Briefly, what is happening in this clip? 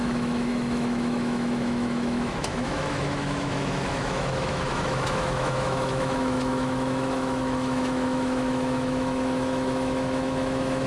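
BMW E28's swapped-in M50B25 2.5-litre straight-six under load, heard from inside the cabin at speed.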